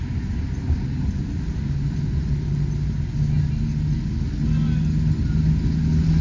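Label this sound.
vehicle engine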